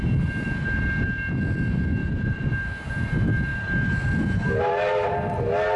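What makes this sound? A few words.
steam whistle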